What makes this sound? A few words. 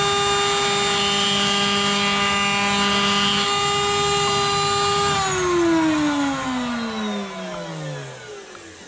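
sander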